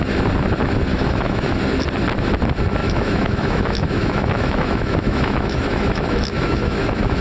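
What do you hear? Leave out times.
Three outboard motors running at steady high speed, a constant engine hum under the rush of the wake and hull on the water. Wind buffets the microphone.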